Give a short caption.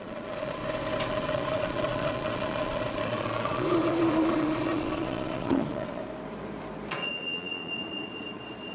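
Metal baking pan clattering against the rack and door of a Black+Decker toaster oven as it is loaded and the door shut. A steady hum follows.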